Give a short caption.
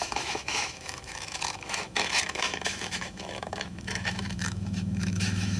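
Small craft scissors snipping construction paper, with paper rustling and scraping as the pieces are handled.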